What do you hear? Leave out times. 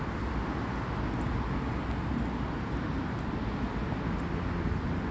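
Steady road traffic noise as cars drive past.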